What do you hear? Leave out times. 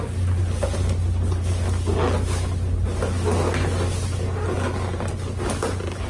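Latex balloons rubbing and squeaking against each other and against hands as their necks are stretched and tied tight, with scattered short rustles and light clicks.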